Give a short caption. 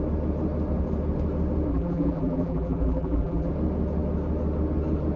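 Interior of a New Flyer D40LFR diesel transit bus: its Cummins ISL inline-six engine running steadily with a low hum.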